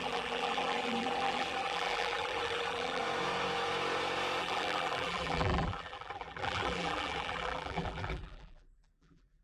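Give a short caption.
Electric jigsaw cutting a curve through a wide softwood board, its motor running steadily.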